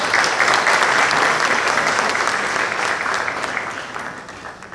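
Audience applauding, starting at once and holding steady, then fading away over the last couple of seconds.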